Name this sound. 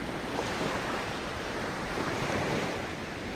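ocean waves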